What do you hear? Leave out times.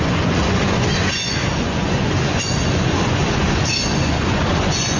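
Freight train cars, tank cars and covered hoppers, rolling past: a loud, steady rumble and rattle of steel wheels on the rails.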